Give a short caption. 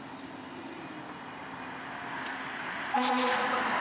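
A fire engine's diesel engine runs steadily.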